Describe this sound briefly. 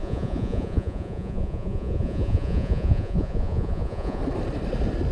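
Strong wind buffeting the camera's microphone as a steady, loud low rumble, with surf washing over the rocky shore underneath.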